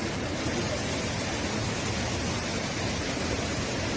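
Torrent of floodwater rushing down a street: a steady, even rushing noise.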